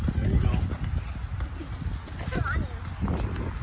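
Horse walking on a dirt arena, its hoofbeats heard as a loose, uneven series of dull steps.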